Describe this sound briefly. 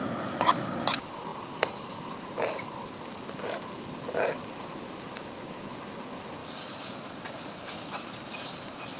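Meat sizzling in a frying pan on a small gas canister stove.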